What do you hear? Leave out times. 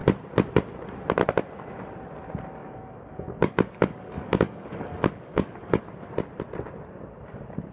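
Fireworks display going off: a long, irregular run of sharp bangs, often several in quick succession, over continuous crackling.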